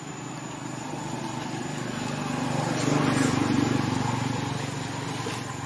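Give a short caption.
A motor vehicle passing by.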